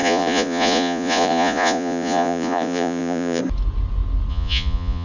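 Small, light clicks and taps of plastic parts and small screws as a handheld laser distance meter is taken apart by hand. The clicks are frequent at first; after about two-thirds of the way through, the background changes abruptly and only a few faint clicks remain.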